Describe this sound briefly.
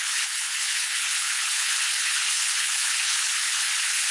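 Steady rushing of river water, an even hiss, with a few faint wet squishes of hands working spice paste into raw chicken.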